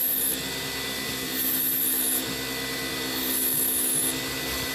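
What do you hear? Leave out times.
Lathe running steadily with a motor whine while a turning tool cuts a spinning cast-resin pen blank.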